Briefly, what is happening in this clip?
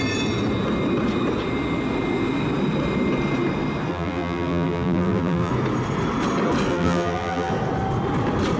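Electric tram passing close by on street track.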